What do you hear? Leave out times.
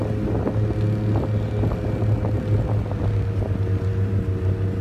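A snowmobile engine running at a steady speed over the snow.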